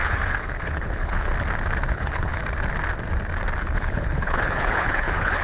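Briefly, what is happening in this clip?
Wind rushing over a camera mounted on a hang glider in flight.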